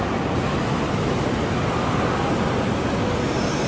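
Steady low rumble and hiss of a large railway station's ambience, with no single event standing out.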